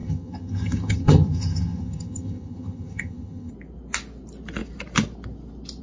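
A metal tumbler set down on the counter with one loud knock about a second in. Then come sharp plastic clicks from a weekly pill organizer's compartments being opened and handled, and a short rustle near the end.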